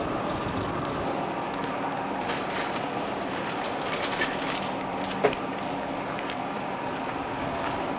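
A steady machine hum, like a running motor or engine, held at an even level, with one sharp click about five seconds in.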